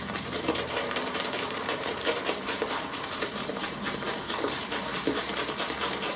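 Shaving brush whipping Haslinger sage shaving soap into lather in a lathering bowl: a steady, dense run of fast soft wet clicks from the swirling strokes. The lather is already creamy at this stage.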